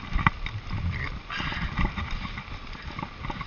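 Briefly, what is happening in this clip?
Mountain bike riding fast down dirt singletrack: a steady rumble of tyres on dirt and wind over the microphone, with the bike rattling and a few sharp knocks as it hits bumps.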